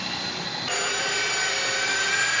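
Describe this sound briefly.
Electric motors and gearboxes of a Yigong radio-controlled toy excavator whining steadily as it works and drives on its tracks.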